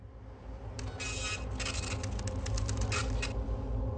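A steady low machine hum that grows gradually louder. From about a second in, short bursts of mechanical noise sound over it, followed by a run of rapid clicks.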